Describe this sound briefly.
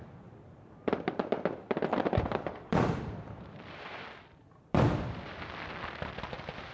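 Fireworks shells bursting: a series of sharp bangs, each trailing off.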